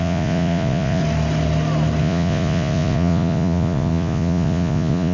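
Small outboard motor running steadily at speed, with water rushing against the hull. A steady higher tone fades out about three and a half seconds in.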